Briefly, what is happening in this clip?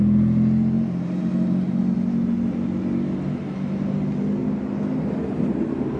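Porsche 991 GT2 RS's twin-turbocharged flat-six engine, tuned to 850 hp, running at low revs as the car rolls slowly past.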